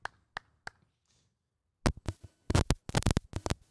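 A few scattered sharp taps, then a moment of dead silence, then a quick run of sharp taps and knocks in the second half.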